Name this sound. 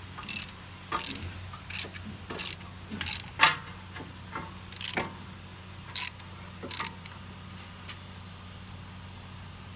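ratchet wrench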